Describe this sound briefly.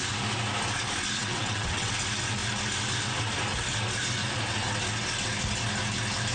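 1970 Camaro Z-28's 350 LT-1 small-block V8 idling steadily at the tailpipe just after start-up.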